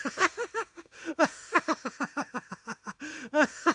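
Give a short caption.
A person laughing in a long, quick run of short 'ha' bursts.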